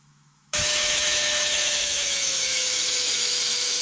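Handheld angle grinder cutting metal, throwing sparks. It starts abruptly under a second in as a loud, steady whine, its pitch sagging slightly about two seconds in.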